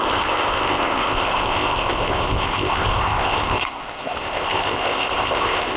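River water flowing steadily around a float tube. A sharp click comes just before four seconds in, after which the water sound drops out abruptly and builds back up over about a second.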